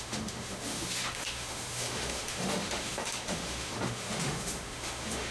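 Classroom packing-up noises: scattered clicks, knocks and rustles of things being handled, a few a second or less, over a steady low hum.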